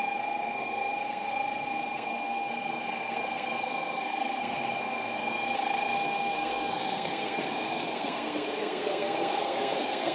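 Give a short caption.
Sixteen-car N700S Shinkansen train pulling slowly out of the station: a steady high electric whine over rolling and wheel noise that grows louder as the cars pass.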